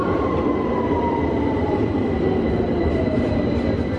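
London Underground Victoria line train pulling into the platform: a loud steady rumble with a motor whine that falls steadily in pitch as the train slows.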